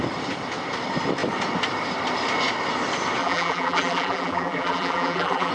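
2TE10L diesel locomotive hauling a freight train at speed: steady engine and running noise, with irregular clicks of wheels over rail joints.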